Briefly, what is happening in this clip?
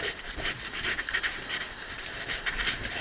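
A man breathing hard after fighting a fish, with footsteps and light surf washing behind, and a few sharp clicks.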